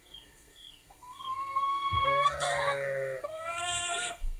These ladies where making fresh eggs
North West England, England, United Kingdom, 27 March 2022, ~07:00